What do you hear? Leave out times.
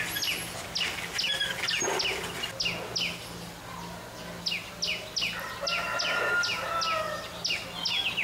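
Birds chirping.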